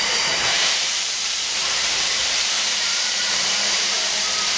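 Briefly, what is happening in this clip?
Steam locomotive 58654, a JNR Class 8620, hissing steam steadily as it pulls out. The tail of its steam whistle cuts off just as the hiss begins.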